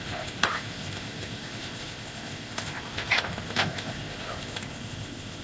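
Hot soy-garlic sauce sizzling softly in a nonstick frying pan as pieces of fried flatfish are turned and coated in it with a slotted spatula. A few sharp clicks of the spatula against the pan: at the start, about half a second in, and twice a little before the middle.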